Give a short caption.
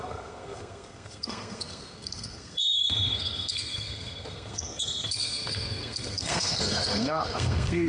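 Basketball game on a hardwood court in a large, mostly empty arena: the ball bounces, sneakers squeal in short bursts, and players call out.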